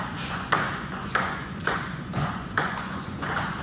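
Table tennis ball being hit back and forth, clicking off paddles and the tabletop in a steady rally of about two hits a second.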